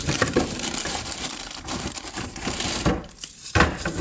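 Plastic freezer bags of frozen tomatoes crinkling and rustling as they are handled in a freezer drawer, with two knocks of frozen items near the end.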